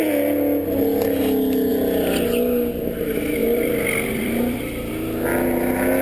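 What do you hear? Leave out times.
Car engine revving in slow swells.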